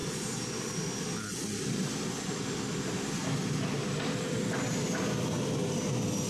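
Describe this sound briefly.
Steady drone of running machinery with a constant hum and a thin high whine that drifts in pitch.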